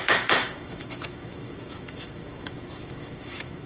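Three quick sharp taps in the first half second as cardstock is knocked against a plastic embossing-powder tray to shake off excess copper embossing powder, followed by faint handling sounds of paper.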